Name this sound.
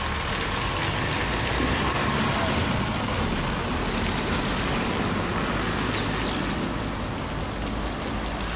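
rain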